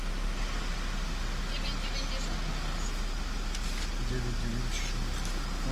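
Diesel car engine idling at a standstill, heard from inside the cabin with the driver's window open, over a steady low hum and traffic noise; a voice is heard briefly about four seconds in.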